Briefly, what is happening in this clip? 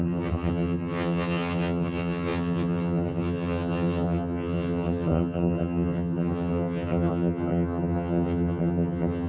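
Motorcycle engine running steadily while riding, mixed with wind rumble on the microphone.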